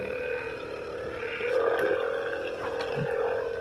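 Handheld percussion massage gun running on its lowest speed setting: a steady motor hum.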